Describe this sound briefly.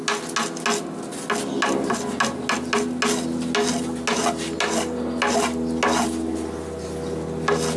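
Flax being scutched: a wooden scutching knife beats the fibres against an upright wooden scutching board.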